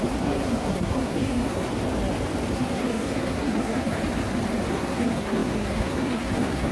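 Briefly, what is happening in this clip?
Mountain stream running over rocks: a steady, even rush of water.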